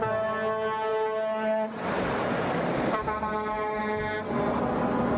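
Semi-truck air horn sounding two long blasts, each a steady chord of tones, over the steady noise of the truck driving past.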